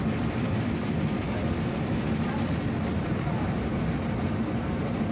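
Cass Shay No. 11, a geared Shay steam locomotive, running close by with a dense, steady mechanical din of exhaust and running gear.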